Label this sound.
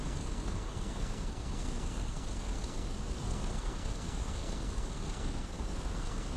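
motorcycle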